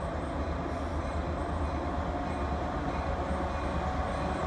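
A train running by at steady speed: continuous rolling noise with a deep drone underneath.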